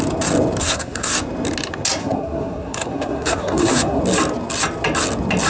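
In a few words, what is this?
ratchet wrench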